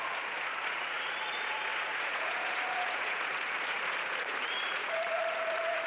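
A large theatre audience applauding steadily, with a few short cheers heard above the clapping.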